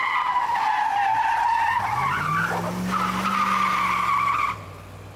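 Race-car sound: a loud, high tyre-squeal tone that starts abruptly, sags slightly and stops about five seconds in, with a low engine rev rising beneath it around the middle. It goes with the small yellow toy sports car. A single click follows near the end.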